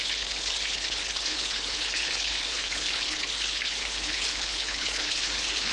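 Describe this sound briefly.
Shower heads spraying water in a tiled shower room: after a single sharp click.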